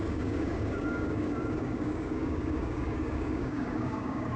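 Steady street traffic noise, an even low rumble of passing vehicles.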